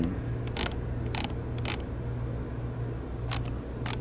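Scattered single clicks from a computer's mouse and keyboard, about six spread unevenly over four seconds, over a low steady hum.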